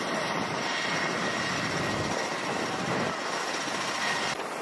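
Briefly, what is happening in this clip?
MV-22 Osprey tiltrotor aircraft running nearby: a steady noise of turboshaft engines and proprotors with a faint high whine.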